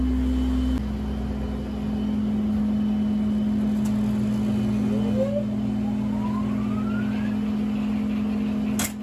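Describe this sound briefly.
Sawmill power-unit engine running steadily as it warms up.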